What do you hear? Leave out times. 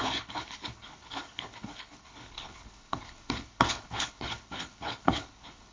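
Metal spoon stirring glue slime in a small plastic tub.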